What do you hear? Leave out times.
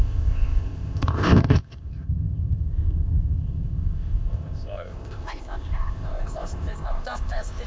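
Steady low road and engine rumble of a moving car heard from inside the cabin.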